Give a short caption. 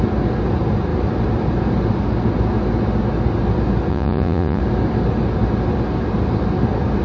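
Steady low rumble inside a parked car with its engine idling.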